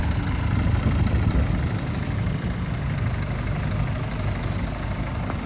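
Scania R450 tractor unit's diesel engine idling steadily, its low rumble weakening about two seconds in.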